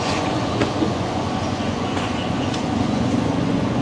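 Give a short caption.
Motorbike engine idling with a steady low hum, with a few light clicks over it.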